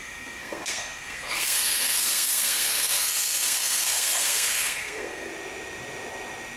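Dual-coil rebuildable vape atomizer with a 0.13 ohm sub-ohm build, fired during a long inhale: a brief click about half a second in, then a loud hiss of coils vaporising e-liquid and air rushing through the atomizer for about three seconds. Then a softer, breathy exhale of the vapour.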